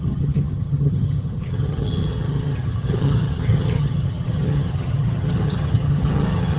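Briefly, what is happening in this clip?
Motor scooter's small engine running steadily as it is ridden along a path.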